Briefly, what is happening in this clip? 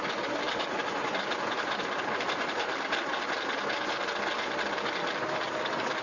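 Compact tractor's engine running steadily under load, with a rear-mounted rotary tiller churning through the soil.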